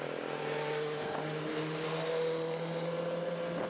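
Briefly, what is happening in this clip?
Motorcycle engine accelerating.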